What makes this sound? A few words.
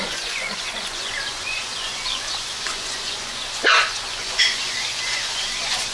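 puppy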